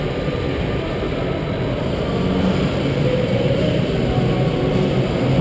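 Electric go-kart driven at speed round an indoor concrete track, heard from on board: a steady rush of motor, tyre and chassis noise that grows a little louder about halfway through.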